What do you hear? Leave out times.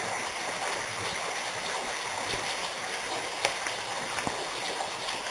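Water dripping and trickling off a rock ledge: a steady patter of many drops.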